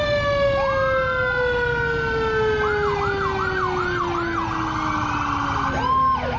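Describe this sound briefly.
Fire engine sirens sounding together.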